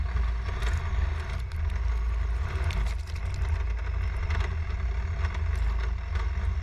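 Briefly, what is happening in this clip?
Motorcycle on the move, heard as a loud, heavy low rumble with wind noise on the microphone.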